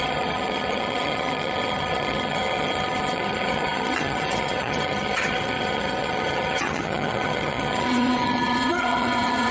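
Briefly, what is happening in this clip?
The hydraulic power unit of a wiper-rag baler runs with a steady hum.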